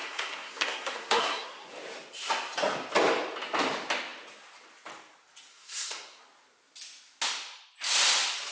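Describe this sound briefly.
Irregular clattering, knocking and rattling of car parts and tools as the front end of a BMW E46 is taken apart by hand to reach the hood latches.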